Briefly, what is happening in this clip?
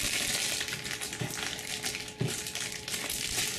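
Clear plastic shrink-wrap crinkling and crackling continuously as it is peeled and crumpled off a stack of trading cards, with a few duller knocks of the handling in between.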